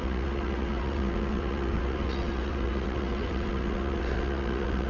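Steady low machine hum with a constant mid-pitched tone, and two faint clicks.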